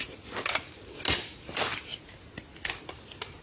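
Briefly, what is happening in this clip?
Knife whittling wood for a spoon.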